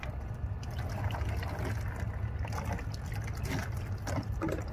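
Water poured from a plastic pitcher over a small dog's back, trickling and splashing into a shallow plastic kiddie pool. A couple of sharper, louder splashes come near the end.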